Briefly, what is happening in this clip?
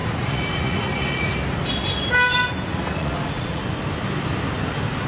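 Busy road traffic: vehicle engines running steadily.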